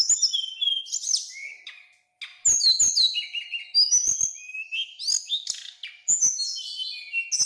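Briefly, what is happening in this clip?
Male sulingan gunung, a Cyornis blue flycatcher, singing in full voice: a near-continuous run of quick, varied, high whistled phrases that slide up and down.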